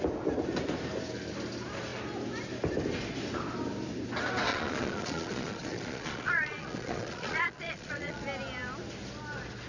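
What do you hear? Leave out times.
Busy bowling alley din: balls rolling on wooden lanes, with scattered sharp knocks of balls and pins and a steady low hum. People's voices, some high-pitched, carry on throughout.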